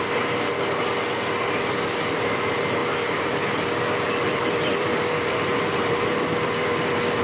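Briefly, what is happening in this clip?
Mercury outboard motor running steadily at speed, with a constant whine over the rush of water along the hull and wake.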